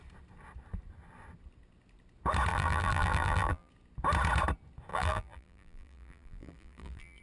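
JG AKS-74u airsoft electric gun firing full-auto, its gearbox cycling rapidly: one burst of a little over a second, then a shorter burst, then a brief one.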